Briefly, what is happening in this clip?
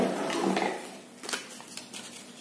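A toy tractor model being lifted out of a cardboard box.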